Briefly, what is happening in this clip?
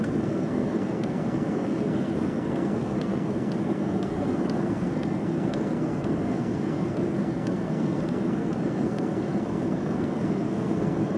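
Cabin noise of an Airbus A330-300 climbing after takeoff: the jet engines and rushing air make a steady, unchanging low roar.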